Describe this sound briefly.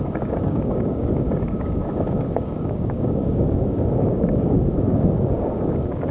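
Wind rushing over the camera microphone and mountain-bike tyres rolling down a loose, stony gravel trail, with scattered sharp clicks and rattles from stones and the bike.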